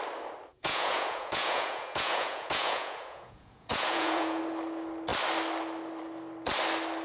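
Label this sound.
handgun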